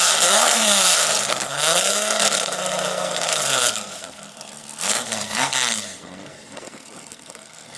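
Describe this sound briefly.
Sand buggy's Ford engine revving hard in repeated bursts under load, the pitch climbing and falling several times as the tyres dig into a steep sand dune.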